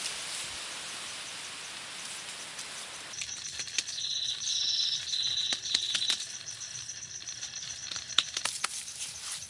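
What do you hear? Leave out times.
Hands smearing and patting wet mud plaster onto a clay wall.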